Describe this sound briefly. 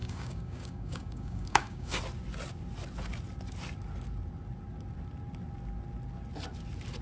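Clear glitter slime pressed and poked by fingers in a plastic jar, giving a series of sharp pops and clicks.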